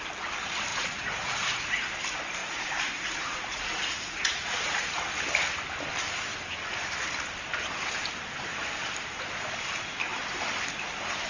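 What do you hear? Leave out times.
Shallow floodwater flowing and lapping over a street and pavement, heard as a steady wash of noise, with wind buffeting the microphone and a few faint ticks.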